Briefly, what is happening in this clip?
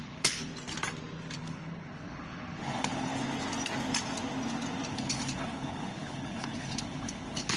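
Hand hammer striking hot steel on an anvil while an axe head is forged.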